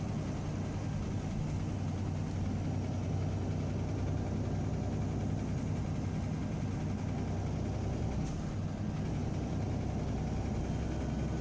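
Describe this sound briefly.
MAN Enviro 300 bus heard from inside the cabin while under way: the engine runs steadily with a rattle, along with drivetrain noise from a bad differential.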